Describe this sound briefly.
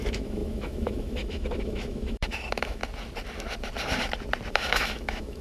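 Dry wood burning in a homemade rocket stove, with scattered small pops and crackles over a steady low rumble.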